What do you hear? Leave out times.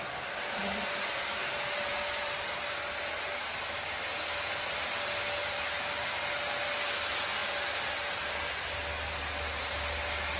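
Electric disinfectant fogger running steadily: a blower's loud even rush of air and spray with a constant high whine.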